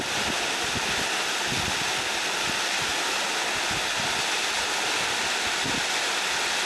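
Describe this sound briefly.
Fountain water jets spraying and splashing down into the basin: a steady rush of falling water.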